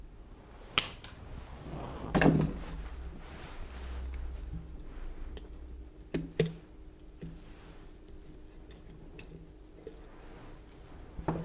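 Handling noise: about five separate sharp clicks and taps of small objects, the loudest about a second and a half and two and a half seconds in.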